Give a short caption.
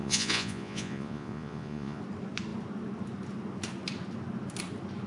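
Raw shell-on shrimp being peeled by hand.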